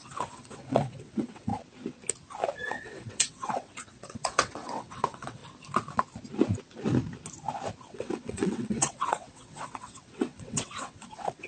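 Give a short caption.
Water-soaked baked clay pot pieces bitten and chewed close to the microphone: irregular dry crunches and clicks one after another.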